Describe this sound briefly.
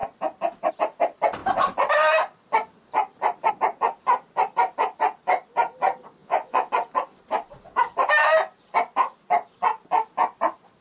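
Chickens clucking in a steady run of short clucks.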